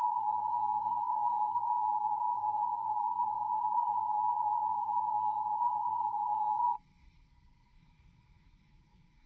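Emergency Alert System attention signal: a loud, steady two-tone alert tone that cuts off suddenly about six and a half seconds in, followed by near silence before the alert voice message.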